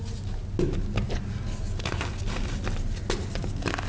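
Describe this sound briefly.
Reformed gym chalk being crushed and crumbled by hand into loose chalk powder: dry crunching and crackling with irregular sharp snaps as the chunks break.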